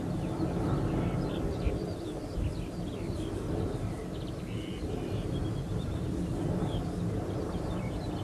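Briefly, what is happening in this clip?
Small birds chirping and singing in short, scattered notes over a faint, steady low outdoor rumble.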